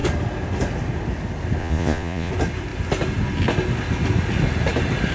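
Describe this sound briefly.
Passenger coaches of a departing train rolling past, their wheels clicking and thudding over the rail joints.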